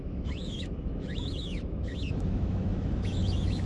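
Birds calling in four short bursts of quick rising-and-falling chirps, over a steady low rumble.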